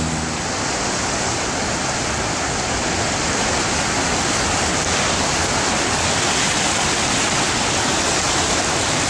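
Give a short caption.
Flooded river rushing and churning, a steady noise of fast water.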